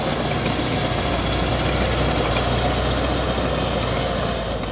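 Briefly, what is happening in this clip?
Caterpillar D5H crawler dozer's diesel engine running steadily as the dozer pushes dirt with its blade.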